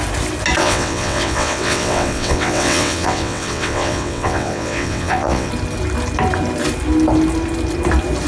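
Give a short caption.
Wooden spatula stirring and scraping a simmering coconut-cream and ground-pork mixture in a nonstick frying pan. Irregular knocks and taps against the pan sound over a steady bubbling sizzle.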